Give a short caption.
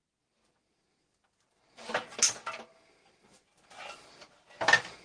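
Scattered knocks, clinks and rattles of scrap parts and wire from a tube TV being handled during stripping.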